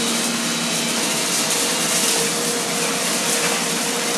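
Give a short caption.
Excavator-mounted CMB hydraulic breaker hammering concrete in a fast, steady rattle, with the excavator's engine running underneath.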